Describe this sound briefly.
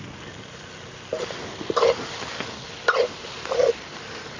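A steel spoon stirring diced raw papaya and grated coconut in a metal pan over a wood fire.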